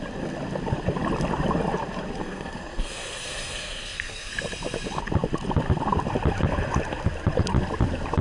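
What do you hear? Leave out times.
Scuba diver's breathing heard underwater: short hissing inhalations through the regulator a few times, with bubbling exhalations between them.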